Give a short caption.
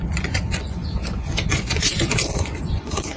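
Keyless chuck of an 18-volt cordless drill clicking as it is hand-tightened onto a rusty nail.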